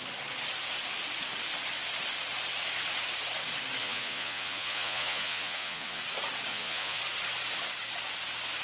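Small waterfall splashing steadily down rocks.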